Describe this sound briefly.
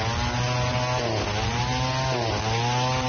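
Large two-stroke chainsaw ripping lengthwise through a timber beam, running flat out under steady load.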